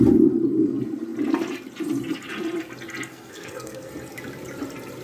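Mansfield Maverick dual-flush toilet flushing: a click at the start, then a loud rush of water into the bowl that eases into steady swirling. The flush fails to clear the wad of toilet paper in the bowl.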